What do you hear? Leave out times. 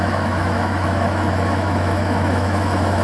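Mustang 2054 skid steer's diesel engine running steadily under load, with the hiss and grind of its hydraulic coatings-removal head working across wet concrete.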